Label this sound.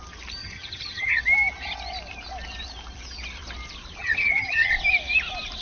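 birds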